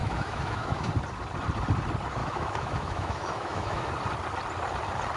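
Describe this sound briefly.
Engine of a moving road vehicle running steadily, heard from on board, with wind and road noise.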